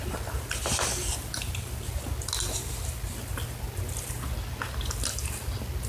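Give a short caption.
A person chewing and biting into a cheese-covered enchilada close to the microphone: irregular wet mouth smacks and clicks.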